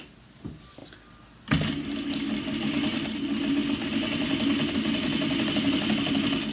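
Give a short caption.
Sewing machine running at a steady speed, top-stitching through a folded drill-fabric strap.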